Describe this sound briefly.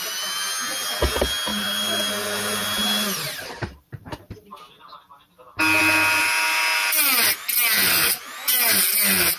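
Mini wood lathe's small motor spinning up, running with a steady whine as the honey dipper turns, with two louder stretches early on.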